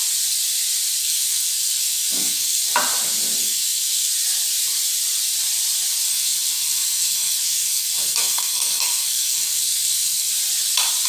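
Steady high hiss of background noise with a few faint taps as boiled garlic cloves are handled in a glass baking dish. The sound cuts out briefly near the end.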